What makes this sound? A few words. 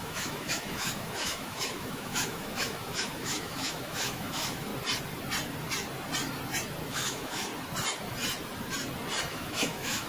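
pencil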